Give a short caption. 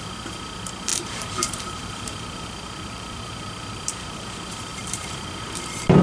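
A tumbler being handled on a paper-covered table: a few light clicks.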